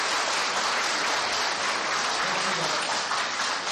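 Audience applauding, a steady, dense clapping that follows the end of a speech.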